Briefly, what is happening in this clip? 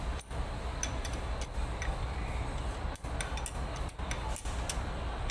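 Small irregular metallic clicks and clinks of a wrench working the mounting bolts and metal parts while an air compressor is fitted to a diesel engine block, over a steady low hum.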